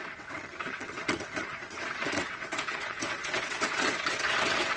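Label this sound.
rain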